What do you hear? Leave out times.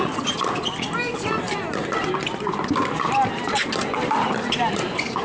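Pickleball paddles popping against hard plastic balls in rallies on several courts at once, sharp pops coming irregularly throughout, over a steady hubbub of players and onlookers talking.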